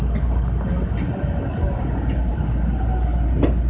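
Kintetsu 6820 series electric train running, heard on board: a steady low rumble with a few sharp clicks.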